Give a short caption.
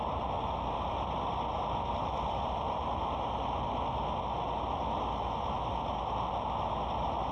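Heavy truck diesel engine running steadily, heard with a constant rushing noise.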